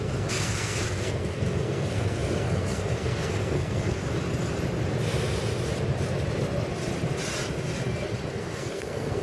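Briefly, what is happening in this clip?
Rail-train freight cars and a rail unloader car rolling past close by: a steady rumble of steel wheels on the rails.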